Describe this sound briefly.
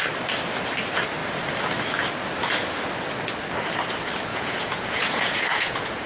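A sheet of A4 paper being handled and folded by hand: scattered crisp rustles and crinkles.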